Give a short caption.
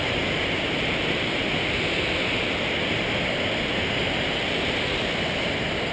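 A creek rushing down a small waterfall, a steady unbroken rush of water.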